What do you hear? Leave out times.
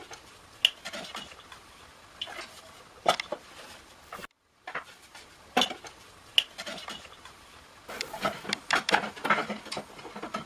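Oak barrel staves clattering and knocking against one another and the metal raising hoop as they are stood up one by one.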